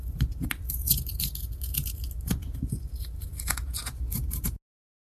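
Blue masking tape being peeled off the painted resin body of a fishing lure: a faint, irregular run of small crackling rips that cuts off abruptly near the end.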